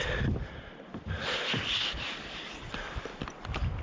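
Footsteps on paving and rustling handling noise close to the microphone, with scattered soft knocks and a short rush of hiss about halfway through.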